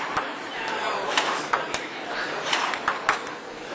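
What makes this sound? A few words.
ping pong ball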